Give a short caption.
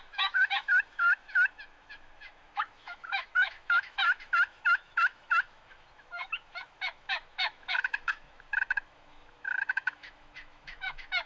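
Wild turkey hen yelping and cutting.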